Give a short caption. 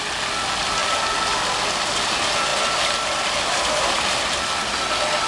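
Yaacov Agam's Fire and Water Fountain spraying its water jets into the basin: a steady hiss of falling and splashing water, with a faint steady high tone running through it.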